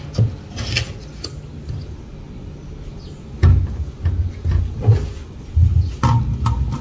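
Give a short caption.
Kitchen knife cutting green passion fruit on a wooden chopping board: irregular knocks and scrapes as the blade goes through the rind and hits the board.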